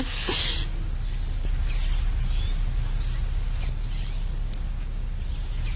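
Steady low background hum with a few faint, short high-pitched chirps scattered through it.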